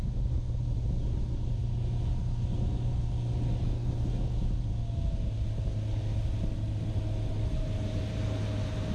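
Bass boat's outboard motor running steadily under way at speed, a loud, even engine drone.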